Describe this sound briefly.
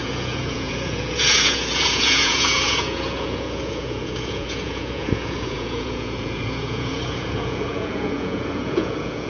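Kobelco SK200-8 Super X hydraulic excavator's diesel engine running steadily under digging load, with scraping and scattered sharp knocks from the bucket working soil and stones.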